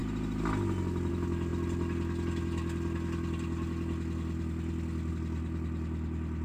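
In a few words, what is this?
car exhaust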